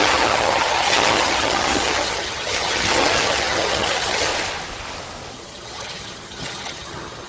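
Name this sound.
ocean waves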